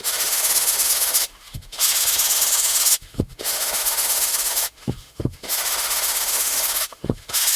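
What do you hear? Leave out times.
220-grit sandpaper on a hand sanding block rubbed back and forth over a wooden cutting board.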